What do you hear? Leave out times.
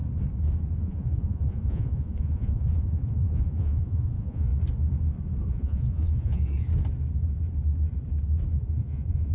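Steady low rumble of a motor vehicle running, with faint voices now and then.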